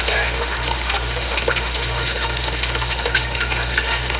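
Water trickling across a Miller table as it washes black-sand concentrate along the textured surface, with a steady low hum underneath.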